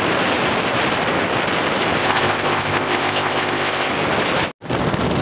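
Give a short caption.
Wind rushing over the microphone of a moving motorcycle, with the bike's engine under it.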